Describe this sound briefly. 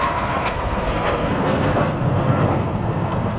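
Steady jet-engine noise from a Red Arrows BAE Hawk trainer flying past trailing display smoke.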